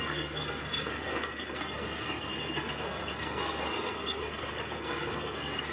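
Truck-mounted borewell drilling rig running with a steady mechanical drone and rattle while compressed air drives water up out of the bore; the well has struck water, about a 2-inch flow.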